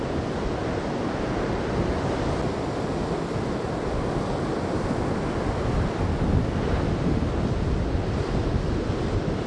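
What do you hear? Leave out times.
Ocean surf breaking and washing in a steady rush, with wind buffeting the microphone.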